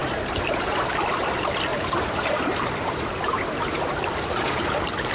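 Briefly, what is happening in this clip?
River current flowing along a grassy bank.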